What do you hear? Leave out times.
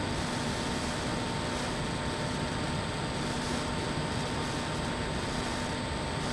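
Small electric RC foam plane's motor and propeller running at a steady cruise, heard through its onboard camera, with steady hum tones under a rushing noise.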